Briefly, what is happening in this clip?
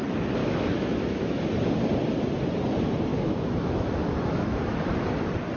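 Ocean surf breaking and washing up a sandy beach, mixed with wind rumbling on the microphone.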